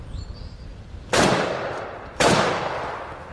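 Two shots from a Browning Maxus semi-automatic shotgun, about a second apart, the gun cycling itself for the second shot; each report rings out and trails off over about a second.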